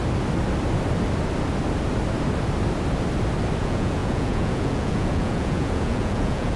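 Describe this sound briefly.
A steady, even hiss that never changes in level, with no engine note or separate events in it.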